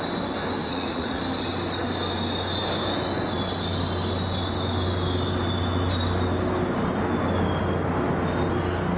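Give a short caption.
Tri-Rail push-pull commuter train with its BL36PH diesel locomotive rolling into a station.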